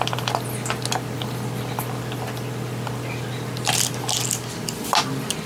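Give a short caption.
Scattered small clicks and taps of wires, metal components and a soldering iron being handled on a wooden board while soldering a speaker crossover.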